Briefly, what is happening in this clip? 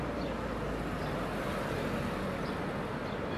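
Alstom Citadis tram running on street track, its wheels clicking over rail joints as it moves off. The clicking falls away into steady city traffic noise.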